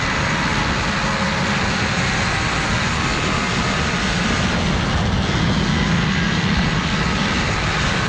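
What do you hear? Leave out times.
Paramotor engine and propeller running steadily at high power, heard from a camera flying near the wing, mixed with wind rushing over the microphone.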